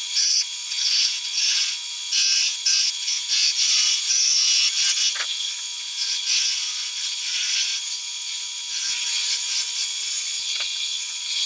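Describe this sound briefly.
Harbor Freight Central Machinery 10x18 mini wood lathe running with a steady whine while a hand chisel cuts the spinning wood spindle. Each pass gives a rasping hiss that swells and fades, in repeated strokes.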